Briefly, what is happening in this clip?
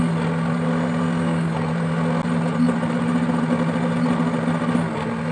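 Small bench drill press running with a steady motor hum, its fine bit drilling a row of small holes through thin bamboo strips.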